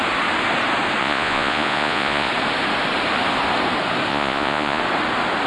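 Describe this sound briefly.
Ocean surf washing onto a beach: a steady, even rushing noise.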